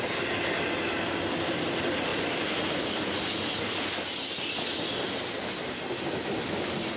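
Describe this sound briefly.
Double-stack container train's well cars rolling past: a loud, steady rumble and clatter of steel wheels on rail.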